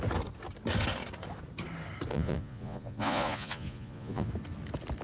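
Handling noises of someone moving about in a car and stepping out: knocks, clicks and rustling, with a loud thump about half a second in and a short rustling burst a little past the middle.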